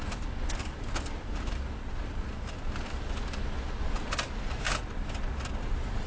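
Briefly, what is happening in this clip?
Inside a truck's cab while it drives a dirt road: a steady low rumble of engine and tyres, broken by occasional sharp knocks and rattles as the cab goes over bumps.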